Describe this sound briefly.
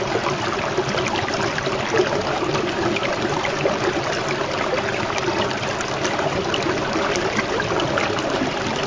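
Steady trickling, running water: a continuous rush dotted with many small splashes, with no let-up.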